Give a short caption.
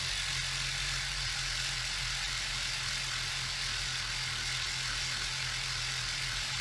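Dspiae battery reciprocating sander running steadily at its higher speed, its sanding tip buzzing against a plastic model part to take down an ejector pin mark.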